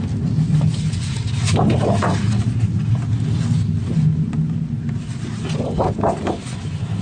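Sheets of 12-by-12-inch patterned scrapbook paper rustling and flapping as they are handled and turned over one after another, with sharper rustles about one and a half seconds in and again about five and a half seconds in, over a low steady hum.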